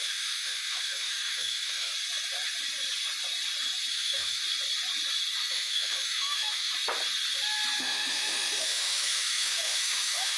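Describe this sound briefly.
Large band saw cutting timber: a steady hissing rasp from the blade running through the wood.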